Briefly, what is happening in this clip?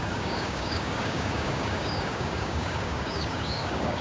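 Outdoor pond ambience of birds calling: many short high chirps and a few lower honk-like calls scattered over a steady background hiss.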